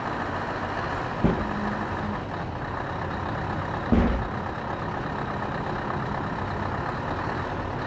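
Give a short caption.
Scania R620's V8 diesel running steadily while the hook lift's hydraulics pull a steel roll-off container up onto the truck. Loud metallic clanks and bangs, about half a dozen, come as the container shifts and seats on the frame.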